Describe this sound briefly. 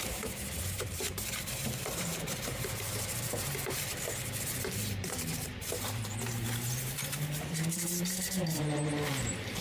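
Rubbing and scraping with many short, sharp clicks.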